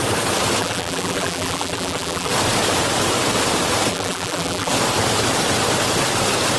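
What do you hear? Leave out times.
Small stream waterfall: water pouring over rocks into a pool, a steady, unchanging splashing.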